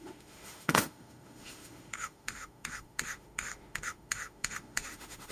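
Metal file rasping across a bare diecast zinc-alloy toy car body in short, quick strokes, about four a second, taking off casting marks. A single sharp knock about half a second in.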